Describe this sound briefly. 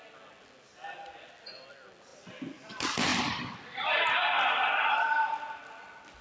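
Dodgeballs being thrown and hitting the hardwood gym floor and players, several sharp smacks that ring on in the hall.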